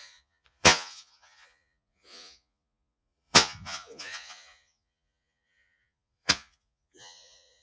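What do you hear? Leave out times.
A hammer smashing a D-Link DNS-320L NAS enclosure.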